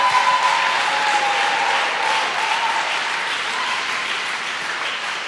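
Congregation applauding, the applause slowly dying down.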